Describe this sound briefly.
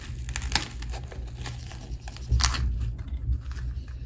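Crisp crust of a baked pão de queijo crackling and tearing as the roll is pulled apart by hand.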